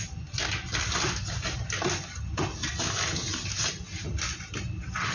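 Wax paper rustling and crinkling in irregular scratchy bursts as hands lift and smooth a sheet of rolled-out pastry dough on it.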